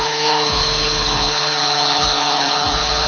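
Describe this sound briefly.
A 62 cc two-stroke gasoline chainsaw with a 28-inch bar running at high speed, cutting through a thick log.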